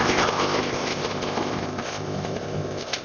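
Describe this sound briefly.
Skateboard wheels rolling over asphalt with a steady rumble.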